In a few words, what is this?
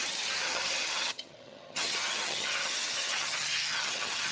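cordless drill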